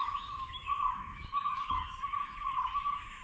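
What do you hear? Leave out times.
Several wild birds chirping and calling in forest ambience, short calls overlapping throughout.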